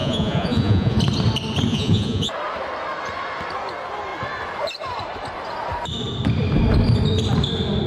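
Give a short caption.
Basketball game sound in a gym: a ball bouncing on the court amid voices.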